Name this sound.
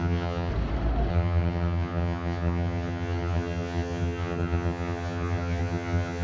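wind noise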